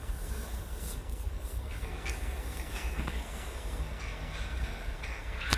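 Several short bird calls, crow-like, from about one and a half seconds in, the strongest near the end, over a steady low rumble.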